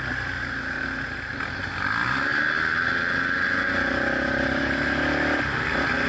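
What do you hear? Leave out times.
Off-road vehicle engine running hard over a rough dirt track, heard from on board. Its pitch steps up and down several times with throttle and gear changes, with one long drop in revs late on, over a steady hiss.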